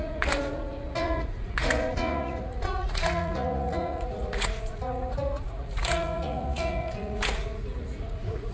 National Chiang Kai-shek Memorial Hall, Taipei - Cheer
A long-time opponent of nuclear energy Taiwanese folk singer, Sony PCM D50 + Soundman OKM II
中正區 (Zhongzheng), 台北市 (Taipei City), 中華民國, 14 June 2013, 21:15